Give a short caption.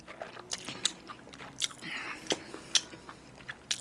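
Close-miked slurping of a mouthful of chewy jjolmyeon noodles.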